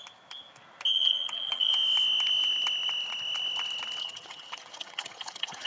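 A referee-style whistle blown at football training: a short toot, a second short toot about a second in, then a long blast of about three seconds that fades toward its end.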